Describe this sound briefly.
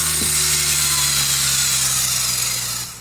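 Two BuWizz motors in a LEGO Technic launcher whirring through their gear train as they spin up a heavy LEGO top.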